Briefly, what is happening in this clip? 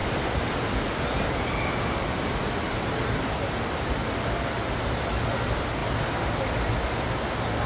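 Steady rush of water from a FlowRider sheet wave machine: a thin, fast sheet of water pumped up and over the padded ride surface, with no break or change in level.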